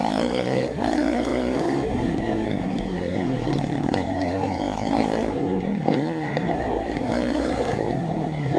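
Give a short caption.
Motocross bike engine revving hard and easing off over and over, its pitch climbing and dropping as the rider works the throttle and gears around a dirt track. It sounds muffled through the GoPro, with little above the low and middle range.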